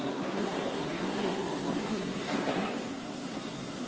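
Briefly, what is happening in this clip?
R160 subway train pulling out of an underground station, its wheels running on the rails in a steady rumble as the cars pass.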